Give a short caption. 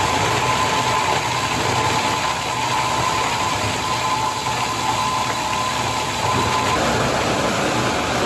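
Plastic bottle crushing machine running, a steady mechanical drone with a constant whine.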